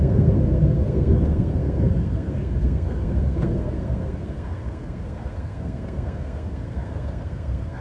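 Low rolling rumble of thunder that swells about half a second in and then slowly dies away.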